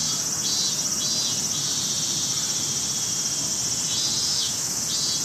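Cicadas singing outdoors in summer: a steady high-pitched buzz, joined by a lower pulsing call at about two pulses a second near the start and again in the last second and a half.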